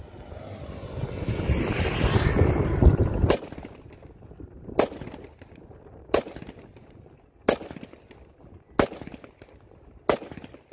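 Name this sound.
rifle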